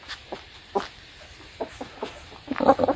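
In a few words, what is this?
animal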